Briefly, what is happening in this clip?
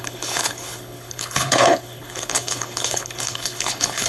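Packaging crinkling and rustling as a boxed kitchen knife is handled.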